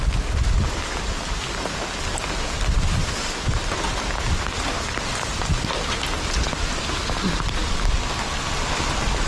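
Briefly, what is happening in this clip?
Rain falling steadily, with many single drops ticking close to the microphone and a few low rumbles.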